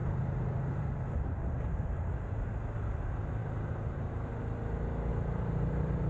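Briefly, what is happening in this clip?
BMW F900XR motorcycle's 895 cc parallel-twin engine running under way, its note rising and falling a little as the speed changes, over a steady rushing noise.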